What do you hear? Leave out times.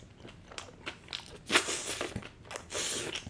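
A person biting and chewing a big mouthful of tandoori stuffed mushroom with raw sliced onion, with crunchy, wet chewing sounds.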